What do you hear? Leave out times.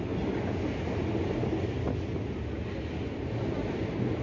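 Passenger train coach running along the rails, heard from inside the coach through an open door or window: a steady rumble of wheels on track.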